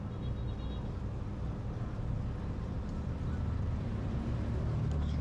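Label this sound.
ambient noise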